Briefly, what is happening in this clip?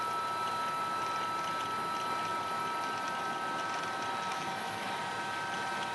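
Helicopter engine and rotor noise heard from inside the cockpit: a steady loud rush with several steady high-pitched whines, as the helicopter hovers down onto a helideck to land.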